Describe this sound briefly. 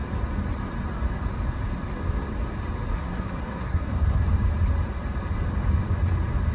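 Car cabin noise while driving.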